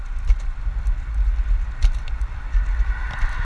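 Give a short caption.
Wind buffeting a handlebar-mounted action camera's microphone as a road bike rides along a concrete path: a steady low rumble with irregular clicks and knocks from the bike and path.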